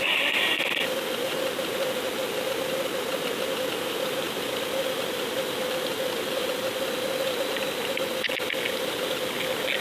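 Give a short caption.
Underwater noise picked up through a GoFish camera's housing as it hangs on the fishing line: a steady hiss with a faint steady hum.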